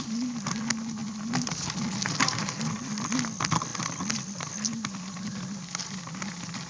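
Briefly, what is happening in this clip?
Bicycle rolling along a rough dirt and gravel trail: tyres crackling and pattering over stones and twigs.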